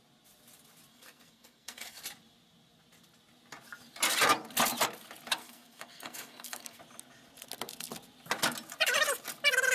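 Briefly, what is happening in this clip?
A series of metallic knocks and clanks.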